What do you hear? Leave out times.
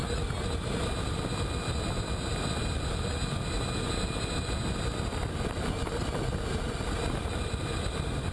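Traxxas Summit RC truck's electric motor and gears whining as it drives across soft beach sand, heard from a camera riding on the truck, over a steady rushing noise.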